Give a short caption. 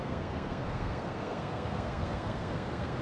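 Steady rushing roar of a river rapid, the white water of the Kymi river.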